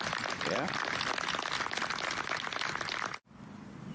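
Spectators applauding a holed putt, a dense patter of many hands clapping that cuts off abruptly about three and a half seconds in.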